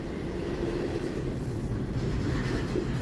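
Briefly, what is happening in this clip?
Double-stack container freight train rolling past close by: a steady rumble of steel wheels on rail, with repeated clicks as the wheels cross rail joints.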